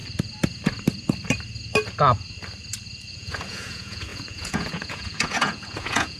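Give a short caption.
Night insect chorus, crickets trilling steadily on several high pitches, with scattered clicks and knocks from a metal bowl and plastic bags being handled on a camp table.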